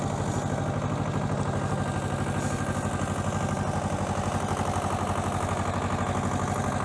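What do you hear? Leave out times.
New Holland TC30F compact tractor engine running steadily with an even pulsing beat as it drives a PTO rotavator churning through sandy soil. The rotavator loads the engine through its shaft rather than the wheels.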